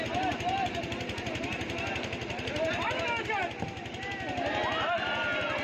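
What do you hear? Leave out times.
Crowd of spectators chattering.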